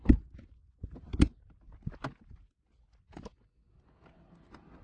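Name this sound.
car trim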